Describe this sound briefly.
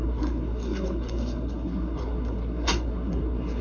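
Scattered light clicks and taps from the plastic arms and body of a small folding DJI drone being handled and unfolded, over a steady low hum.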